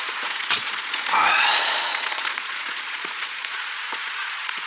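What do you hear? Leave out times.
Rain falling steadily, a dense patter of small drop ticks, as the rain grows heavier.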